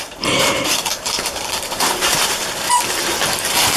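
A husky snuffling at and mouthing a plush toy on a shag rug: soft rustling and sniffing, with one brief high note about three seconds in.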